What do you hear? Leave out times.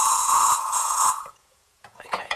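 Water rushing out through the newly plumbed copper pipework of an exposed bidet valve, the valve opened to show the supply flows.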